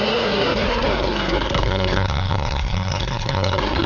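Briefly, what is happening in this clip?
Motorcycle engine running at a steady cruising speed, with heavy wind rush on the microphone. The wind swells a few times.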